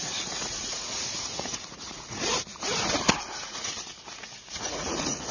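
Green nylon fabric of a Survival Aids bivvy bag rustling and crinkling as a hand pushes and pulls it, with a sharp click a little past halfway.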